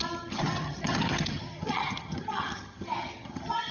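Dancers' feet thumping and stepping on a stage floor, several quick footfalls in the first second and a half, with voices talking over the second half.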